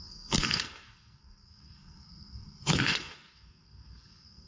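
Two shots from a Ruger 10/22 semi-automatic .22 LR rifle, about two and a half seconds apart, each a sharp crack with a short ringing tail.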